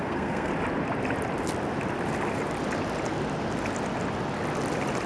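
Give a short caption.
Steady rushing water noise as a boat moves along a river.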